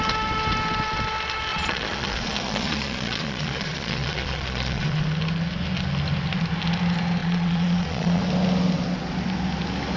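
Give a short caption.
Road traffic: car engines and tyre noise with wind on the microphone, heard from a bicycle moving along a line of queued cars.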